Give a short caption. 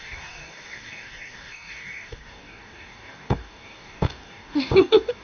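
Outdoor nature ambience.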